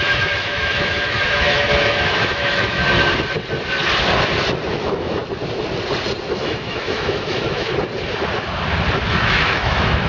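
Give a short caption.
Boeing 757 airliner's twin jet engines running as it rolls along the runway.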